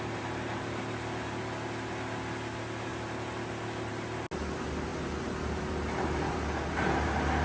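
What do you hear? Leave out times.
Plastic film washing and recycling line running: a steady machine noise from its electric motors and gear drives, with the crusher and washers working.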